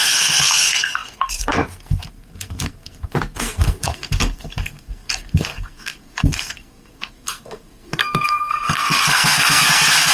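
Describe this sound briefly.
LEGO parts clicking.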